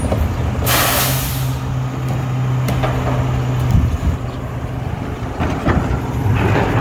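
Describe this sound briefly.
Rear-loading recycling truck's diesel engine running at idle.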